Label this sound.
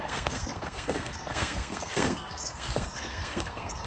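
footsteps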